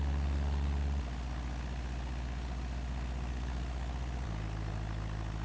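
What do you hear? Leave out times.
After a short silence, a loud, steady, engine-like droning hum, deep and full of overtones.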